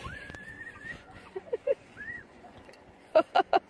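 High-pitched voices: a drawn-out, gliding squeal near the start and a shorter call in the middle, then four short, loud cries in quick succession near the end.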